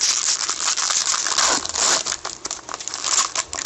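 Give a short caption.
A trading card pack's wrapper being torn open and crinkled in gloved hands.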